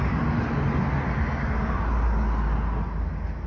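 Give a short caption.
A road vehicle passing by.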